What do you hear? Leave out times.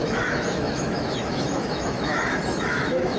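Outdoor birdsong: many short, high chirps falling in pitch.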